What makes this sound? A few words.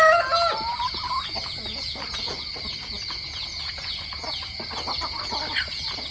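rooster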